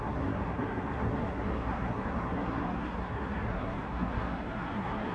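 Steady outdoor background noise with a low rumble, cutting off suddenly near the end.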